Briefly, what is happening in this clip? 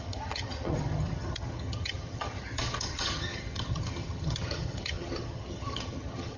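Typing on a computer keyboard: irregular key clicks.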